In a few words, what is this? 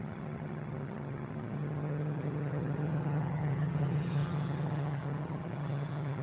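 passing vehicle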